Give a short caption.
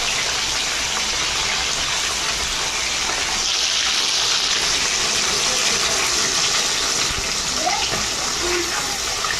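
Pieces of katla fish deep-frying in hot oil in an aluminium kadai.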